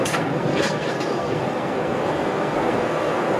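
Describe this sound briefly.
Steady mechanical noise from a red JR electric locomotive standing at the head of a freight train.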